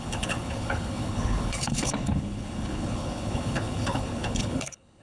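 Screwdriver tip ticking and scraping against the slotted adjusting screw of a pressure washer pump's unloader valve: a few light metal clicks, the sharpest about one and a half seconds in. The sound cuts off suddenly about four and a half seconds in.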